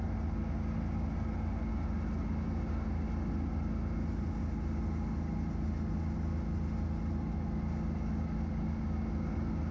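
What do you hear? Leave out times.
John Deere X585 garden tractor engine running steadily under load, driving a front-mounted snowblower that is throwing snow.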